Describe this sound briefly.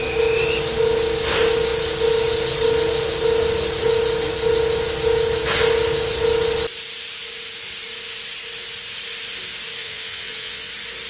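A Japanese level-crossing bell dinging in a steady, even rhythm.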